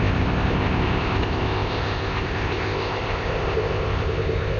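Heavy truck's diesel engine running close by amid road traffic noise, a steady low rumble that grows a little louder about three seconds in as a bulk tanker truck draws alongside.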